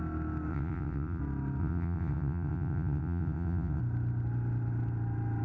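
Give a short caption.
Moto Guzzi V7 II Racer's air-cooled transverse V-twin running on its standard exhaust while riding, heard from a handlebar-end mount.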